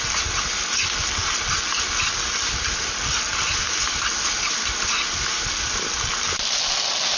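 Shrimp and garlic scapes sizzling in a saucy nonstick wok as they are stir-fried with a spoon, with scattered light clicks of the spoon against the pan. A steady low rumble runs underneath.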